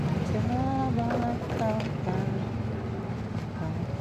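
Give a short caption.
Motorcycle engine running steadily at low speed while riding, with a low hum throughout.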